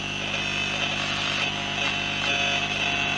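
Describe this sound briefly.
Philips BF401A valve radio's loudspeaker giving shortwave static and hiss while tuned to a station that comes in very faintly, over a steady low mains hum.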